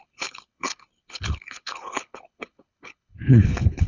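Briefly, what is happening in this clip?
Close-miked chewing of crispy Korean fried chicken and kimchi greens: many sharp crunches and wet mouth clicks, broken by a few short low thuds.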